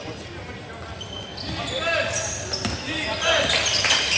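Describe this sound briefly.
Basketball play on a hardwood gym court: a ball bouncing as it is dribbled.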